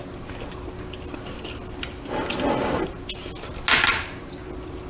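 Eating sounds: faint chewing of braised chicken, and a sharp clink of a utensil against a dish about three and a half seconds in, followed by a smaller one.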